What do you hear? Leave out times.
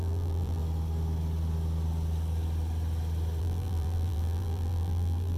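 Cessna 172 Skyhawk's piston engine and propeller droning steadily, heard from inside the cabin in flight.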